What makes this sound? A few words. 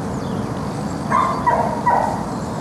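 puppy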